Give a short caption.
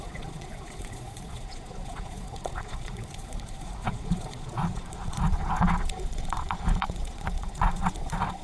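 Underwater ambience heard through a camera's waterproof housing.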